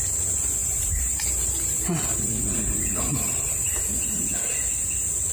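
Steady high-pitched insect drone, with faint voices briefly about one and a half seconds in and again a second later, and a single small click about a second in.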